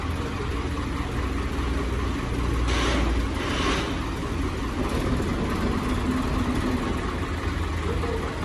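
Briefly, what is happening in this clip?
Diesel engine of a new New Holland 640 tractor running steadily at low revs while it is driven slowly.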